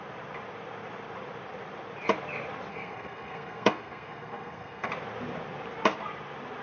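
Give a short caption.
Sharp metallic clicks of an 8 mm spanner on a gas stove's brass burner jet and sheet-steel frame as the jet is unscrewed, about five of them, irregularly spaced, over a steady background hum.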